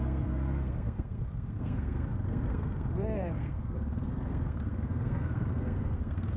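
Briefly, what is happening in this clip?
Yamaha Grizzly 700 ATV's single-cylinder four-stroke engine running under way through tall grass and brush.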